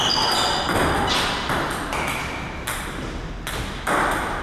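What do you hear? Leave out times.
Table tennis rallies: a celluloid ball clicking off paddles and bouncing on the table in quick strings of sharp taps.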